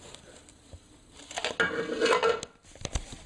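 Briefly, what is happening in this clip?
Handling noise from a plastic deli cup lined with paper towel being knocked and jostled: rustling and clicking.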